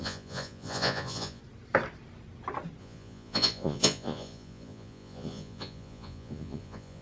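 Screw cap being twisted off a glass jar of instant coffee, a quick run of short rasping clicks, followed by a few sharper clicks and fainter taps as the jar and cap are handled.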